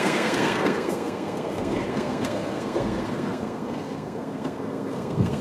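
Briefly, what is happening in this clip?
Steady low noise of a car moving slowly, heard from inside its cabin.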